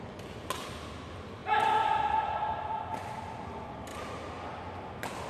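Badminton rackets striking the shuttlecock with sharp cracks, once about a second in and again near the end. In between, a loud, steady high-pitched sound rings out just under two seconds in and lasts about a second.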